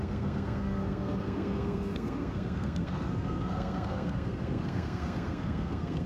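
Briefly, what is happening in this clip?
Honda CBR1000RR Fireblade's inline-four engine on its stock exhaust at expressway speed, under heavy wind rush over the microphone. The engine note climbs in several rising pulls, each dropping back at a gear change.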